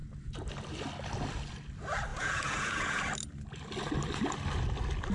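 Water splashing and gurgling as a hooked redfish thrashes at the surface of a marsh creek while it is reeled in, over a steady low rumble, with a few sharp clicks near the end.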